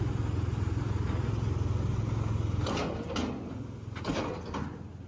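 Tractor engine running steadily, then dropping away about three seconds in, followed by a few sharp knocks.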